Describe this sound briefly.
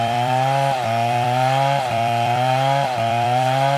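Large STIHL chainsaw running and cutting into a palm log.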